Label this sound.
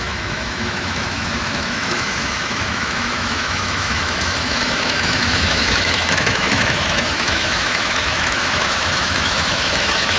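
model train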